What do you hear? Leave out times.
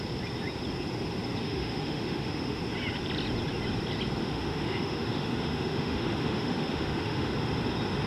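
Bush ambience: a steady high-pitched insect drone over a low, constant rush of background noise, with a few short bird chirps scattered through.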